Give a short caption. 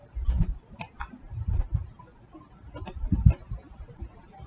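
Scattered clicks of a computer mouse and keyboard as a 3D model is worked on.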